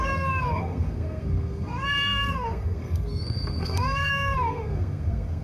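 Tomcats yowling in a territorial standoff: three long caterwauls about two seconds apart, each rising then falling in pitch.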